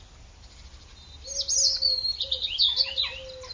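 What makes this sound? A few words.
water tap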